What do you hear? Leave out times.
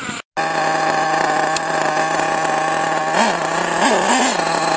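Small nitro glow-fuel engine of a radio-controlled off-road car, revved up and down over and over as it is driven.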